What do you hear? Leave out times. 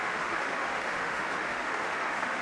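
Football stadium crowd and players applauding steadily, a sustained tribute applause with dense, even clapping.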